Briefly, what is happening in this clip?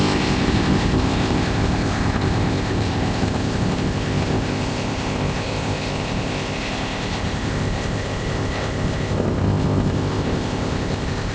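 125cc TM two-stroke superkart engine running hard at speed, its note climbing steadily and dropping back several times.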